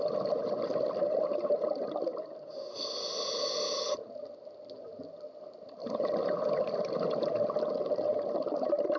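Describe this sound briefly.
Scuba diver breathing through a regulator underwater: a short hissing inhale.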